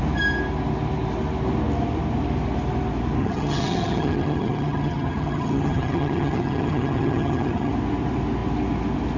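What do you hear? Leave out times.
Crane machinery of a grab dredger running steadily, a low rumble with a steady whine, as the clamshell grab is lowered on its wire ropes into the water.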